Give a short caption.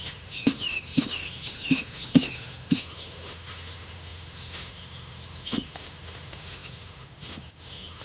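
Metal digging bar knocking and scraping into hard, dry soil while a crab burrow is dug out.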